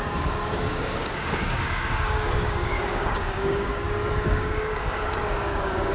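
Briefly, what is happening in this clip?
Zero 10x electric scooter's hub motor whining as it accelerates.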